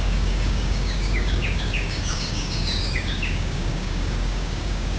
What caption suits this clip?
Soundscapes > Nature
Atmos Australian Bush Single bird call Zoom H1n